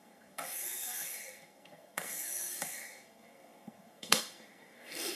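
The homemade ROV's thrusters, bilge-pump motors converted to thrusters, spin up in air in two short bursts of under a second each; each burst starts abruptly and fades. A sharp click follows near the end.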